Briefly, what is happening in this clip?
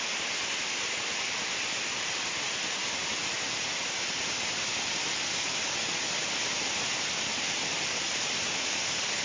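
Power looms running in a weaving mill, making a loud, steady, even noise with no let-up.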